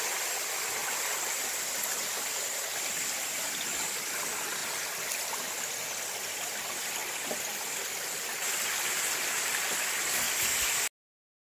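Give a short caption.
Small rocky mountain stream trickling and babbling over stones, a steady rushing hiss.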